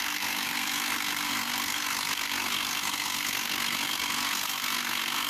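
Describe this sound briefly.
Cordless impact wrench on a stubborn fastener.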